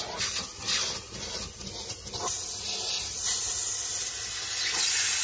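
Numatic Henry cylinder vacuum cleaner running, air hissing through its crevice nozzle as it is drawn along the seam of a leather car seat; the hiss shifts in strength as the nozzle moves.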